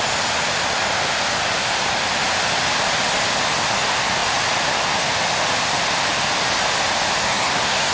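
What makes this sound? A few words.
jet engine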